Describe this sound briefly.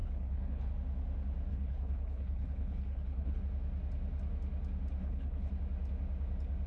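Tadano 180G-5 crane's diesel engine running steadily while driving the hydraulics during a lift, heard from inside the operator's cab as a deep, even drone.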